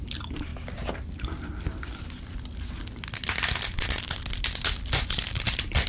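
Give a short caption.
Close-miked eating of snow crab: shell cracking, crunching and tearing as the legs and body are broken open, with sucking and chewing of the crab meat.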